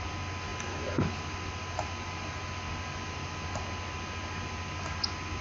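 A handful of faint, isolated computer mouse clicks over a low steady electrical hum. The loudest is a duller knock about a second in, and a sharper click comes near the end.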